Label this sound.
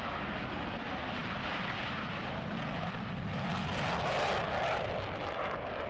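jet engine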